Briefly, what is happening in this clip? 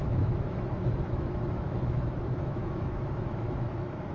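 Steady low rumble with a faint hiss above it: the outdoor background noise picked up by a nest webcam's microphone.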